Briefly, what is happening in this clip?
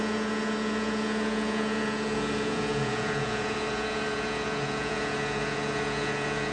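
Tormach PCNC 1100 CNC mill's spindle driving an endmill through aluminium while decking off leftover stock in an adaptive roughing pass. It makes a steady machine whine of several held tones.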